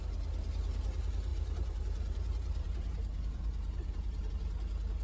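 Old Ford F-350's 352 V8 running steadily as the truck drives along a gravel road, a low, even engine sound heard from inside the cab.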